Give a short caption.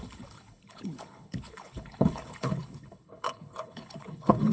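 Irregular knocks and bumps on a plastic fishing kayak's hull, with splashing at the water alongside, as a fish is brought in beside the boat.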